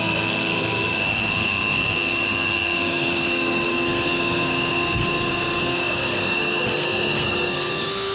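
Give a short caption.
A Dremel-style handheld rotary tool, used as the spindle of a DIY CNC mill, switched on and winding up to a steady high whine.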